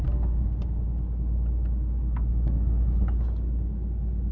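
Fishing boat's inboard diesel engine running steadily with a low, even rumble. A few light clinks of steel plates sound over it, with a sharper knock near the end.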